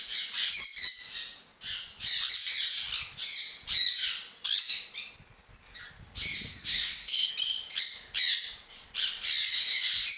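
Sun conures screeching: loud, harsh, high calls repeated in quick succession, with a short lull about halfway through.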